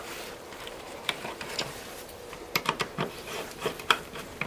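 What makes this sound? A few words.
time switch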